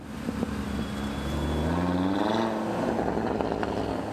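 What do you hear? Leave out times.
Performance car engines revving hard as they accelerate through the gears. The pitch climbs, drops at each shift and climbs again, over and over.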